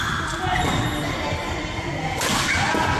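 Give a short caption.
Badminton rackets striking a shuttlecock during a doubles rally.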